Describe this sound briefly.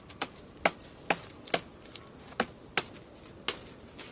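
Machete chopping into a tree branch.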